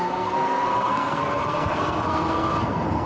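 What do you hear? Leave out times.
Sur-Ron electric dirt bike riding along an asphalt path: the electric motor's whine rises and falls with speed over steady tyre and wind noise.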